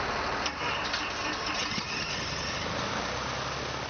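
Single-engine piston light aircraft running at low power on the ground, engine and propeller making a steady, loud drone. A few light clicks sound in the first two seconds.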